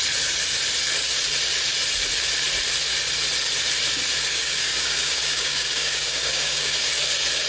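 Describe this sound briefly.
Diced chicken breast sizzling steadily as it browns in a Dutch oven.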